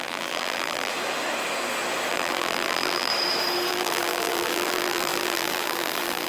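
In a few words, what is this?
train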